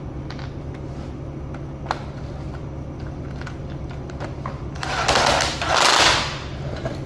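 12-volt cordless impact driver hammering briefly to loosen a screw in a plastic tool housing: two short bursts of rapid clattering strokes about five seconds in, the second louder. Faint clicks of parts being handled come before.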